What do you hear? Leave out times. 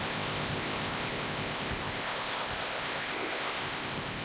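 The Iguazu Falls pouring into the river below: a steady, unbroken rush of falling and churning water.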